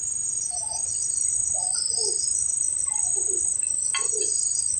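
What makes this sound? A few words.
insects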